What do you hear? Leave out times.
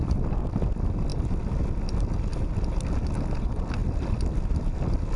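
Cyclocross bike ridden hard over rough ground with the camera on the handlebars: heavy wind buffeting on the microphone and a steady low rumble, with frequent rattles and knocks from the bike over bumps.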